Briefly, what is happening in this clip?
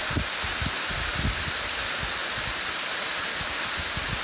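Small waterfall falling down a rock face and splashing into a shallow pool in a steady hiss.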